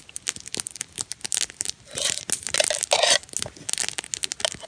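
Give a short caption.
Wood campfire crackling with frequent small pops and snaps.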